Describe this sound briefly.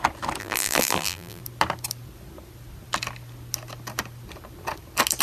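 Clear plastic packaging tray crinkling and clicking as a plastic action figure is handled and worked out of it, in irregular bursts of crackles and clicks.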